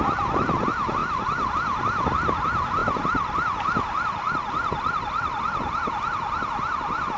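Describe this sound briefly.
Travel warning siren of a rail-mounted gantry crane in motion.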